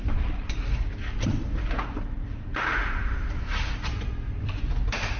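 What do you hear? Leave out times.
Eggplants and kitchen utensils handled in plastic basins: scattered light clicks, taps and knocks.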